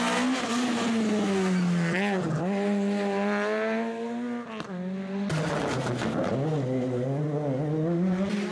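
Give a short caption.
Rally cars driving hard on a tarmac stage, one after another across several short clips. Engines rev high and drop back again and again as the drivers shift gears and brake for corners.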